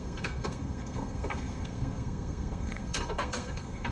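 Sharp clicks and light knocks of tools and parts as a bushing is forced onto a Porsche 914's headlight mechanism arm, with a few scattered clicks and then a quick cluster of four or five louder ones about three seconds in, over a steady low rumble.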